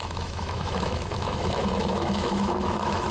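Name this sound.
truck engine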